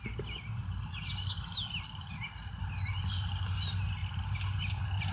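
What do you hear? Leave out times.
Birds chirping and singing in many short, quick calls.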